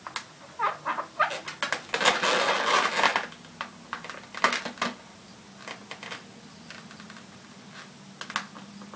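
Latex modelling balloons squeaking and rubbing under the fingers while a marker draws a face on them: scattered short squeaks and scratches, busiest from about one and a half to three seconds in.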